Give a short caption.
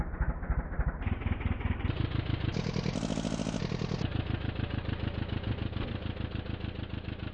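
Fishing boat's engine running steadily.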